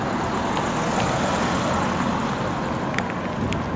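Steady road traffic noise, an even rush of passing vehicles, with a couple of faint clicks near the end.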